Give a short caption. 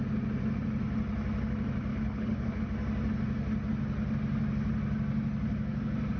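2015 Can-Am Outlander L 500's V-twin engine idling steadily on its first start after fresh spark plugs were fitted, running evenly.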